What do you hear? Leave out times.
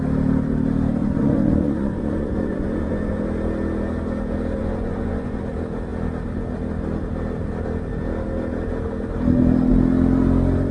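Honda CB125R's single-cylinder four-stroke engine through its stock exhaust, heard from the rider's chest as the bike accelerates through the gears.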